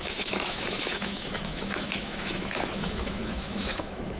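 Fabric rustling as hands handle a white curtain and unfold its printed care label, with a few brief crinkles and soft clicks scattered through.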